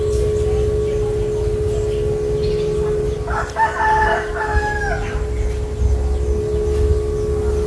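A rooster crowing once, about a second and a half long, starting about three seconds in.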